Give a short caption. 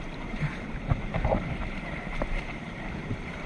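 Whitewater rushing and churning past an inflatable raft against a rock wall, with a few short dull knocks.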